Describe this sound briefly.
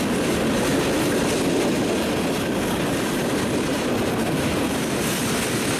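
Freight cars of a CSX mixed freight train rolling past: a steady rumble of steel wheels on rail, with clicking as the wheels cross rail joints.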